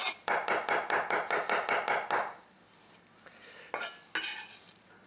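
Chef's knife chopping parsley on a wooden cutting board in quick, even strokes, about five a second, stopping about two seconds in. A couple of light knocks follow about a second and a half later.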